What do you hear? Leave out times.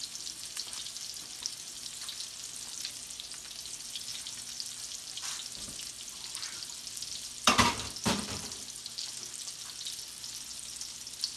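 Salmon patties frying in shallow vegetable oil in a skillet: a steady sizzle.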